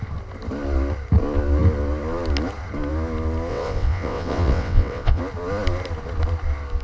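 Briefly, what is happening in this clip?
Dirt bike engine running under load on a rough trail while stuck in fourth gear by a faulty shift lever, with knocks and clatter from the bike over the ground.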